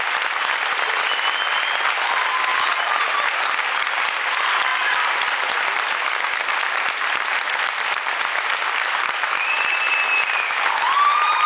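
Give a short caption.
Theatre audience applauding steadily.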